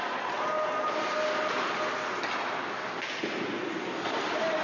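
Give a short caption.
Ice hockey game in an echoing indoor rink: spectators' voices and shouts over steady arena noise, with sharp knocks from play against the boards.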